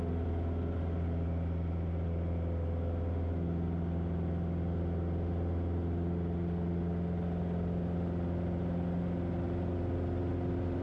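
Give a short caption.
1968 Cessna 150J's four-cylinder Continental O-200 engine and two-blade propeller running steadily in flight: a constant, loud, low drone.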